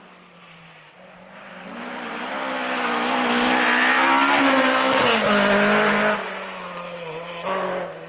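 Ford Escort Mk2 rally car's engine revving hard as it approaches and passes. The note climbs to its loudest about four seconds in, drops sharply a second later, then carries on at a lower pitch as the car pulls away.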